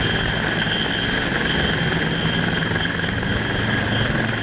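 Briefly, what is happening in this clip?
Helicopter running steadily: dense rotor and engine noise with a steady high turbine whine.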